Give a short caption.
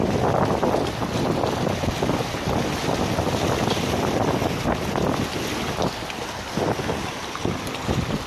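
Turbulent water rushing through the tailwater below a dam.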